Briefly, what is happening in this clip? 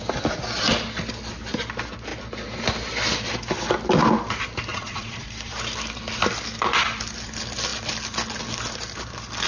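Crinkling and rustling of the wrapping as a lens cap is unwrapped from its small cardboard box, broken by short clicks and one louder knock late on.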